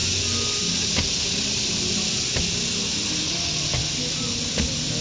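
Hand hoe chopping into garden soil, one stroke about every second and a half, over a steady high hiss.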